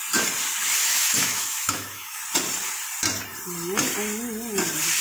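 Metal spatula stirring and scraping food in a stainless steel wok, striking the pan with a sharp clank several times, each less than a second apart. A steady sizzle of frying food runs underneath.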